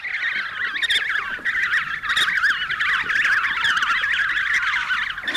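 A colony of Humboldt penguins calling all at once, many overlapping wavering, braying calls that start a moment in; a lower call joins near the end.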